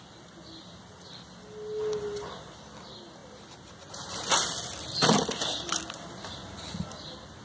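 Rustling and crinkling of ribbon pieces being handled and folded by hand, with two louder bursts of rustle a little past the middle. Faint high chirps repeat in the background.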